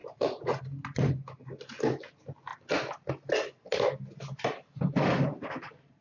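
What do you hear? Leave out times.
Hands opening an Upper Deck The Cup metal box tin and handling the card pack inside: bursts of clicks, clacks and rustling.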